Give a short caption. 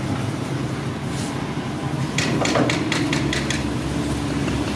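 A steady low mechanical hum.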